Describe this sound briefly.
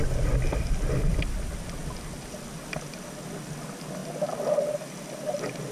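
Muffled underwater sound through a camera's waterproof housing: low surging rumbles of moving water.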